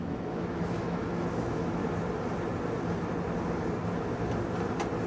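Steady mechanical hum with a few fixed low tones, like a ventilation or air-conditioning fan, with a couple of faint clicks.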